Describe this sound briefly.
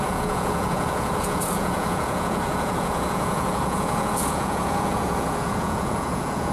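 TrolZa-5265.08 'Megapolis' trolleybus standing at a stop with street traffic around it, with steady whining tones over a low rumble.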